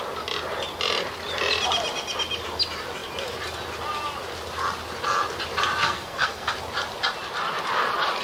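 Many birds of a nesting heron, egret and spoonbill rookery calling at once: short overlapping calls with rattling, chattering notes.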